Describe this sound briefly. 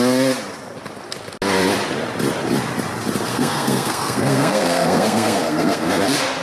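Enduro dirt bikes racing past one after another on a forest dirt track, their engines revving up and down in pitch through the corners and gear changes.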